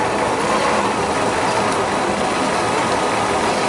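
1/10-scale RC4WD Gelande II Defender 90 crawler driving through loose gravel and sand, its WE8021 engine sound module playing a steady simulated engine note over the whine of the drivetrain.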